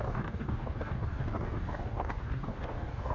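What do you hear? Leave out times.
Vespa PX80 scooter's two-stroke engine, fitted with a DR136 Krüger cylinder kit, running while riding, under heavy wind buffeting on the microphone.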